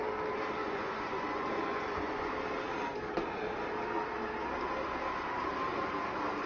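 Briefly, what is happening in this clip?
Home Hero robot vacuum running on carpet: a steady motor whine with a slightly wavering pitch, its battery running low as it seeks its charging base.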